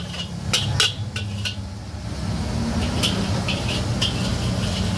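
Metal spatula clinking against a steel wok as the last fried rice is knocked out onto a plate, a few sharp clinks in the first second and a half, then lighter clinks around three to four seconds in. A steady low hum runs underneath.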